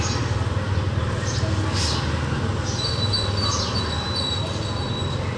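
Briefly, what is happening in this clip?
Outdoor background sound.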